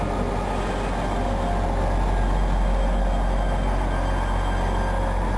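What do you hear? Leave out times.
Arriva Trains Wales Class 175 diesel multiple unit running past along the platform: a steady, loud rumble of its underfloor diesel engines and wheels on the rails.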